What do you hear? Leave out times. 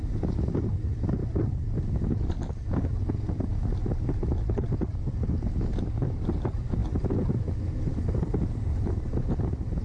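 Heavy wind buffeting on the microphone at riding speed, over the rumble and crackle of knobby mountain-bike tyres rolling on a dirt and gravel trail.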